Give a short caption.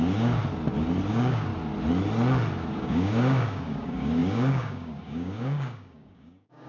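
Chrysler Viper GTS-R race car's V10 engine idling with a few short throttle blips.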